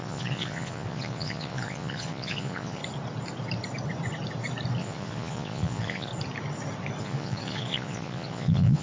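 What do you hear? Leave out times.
Small bubbler fountain trickling and splashing steadily over stones.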